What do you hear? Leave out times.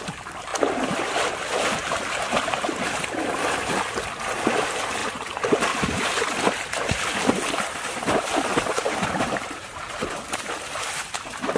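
Water splashing and sloshing in a shallow muddy puddle as a person wades and lunges to catch a fish by hand, heavy and continuous with many sharp splashes.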